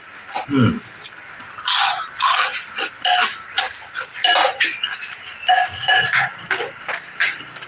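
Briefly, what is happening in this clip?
Spoon and chopsticks clinking against a ceramic bowl of noodle soup, with chewing and crunching of fried crackers.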